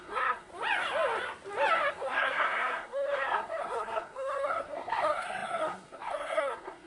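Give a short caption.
Newborn Tibetan Terrier puppies squeaking and whimpering: a near-continuous string of short, high squeals that rise and fall in pitch, often overlapping.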